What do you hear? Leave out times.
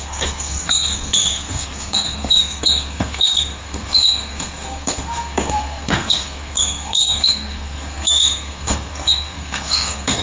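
Rubber soles of Peak Tony Parker basketball shoes squeaking and tapping on a linoleum floor during quick footwork.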